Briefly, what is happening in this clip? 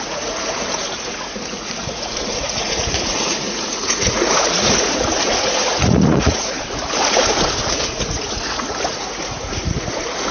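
Shallow, rocky stream water running.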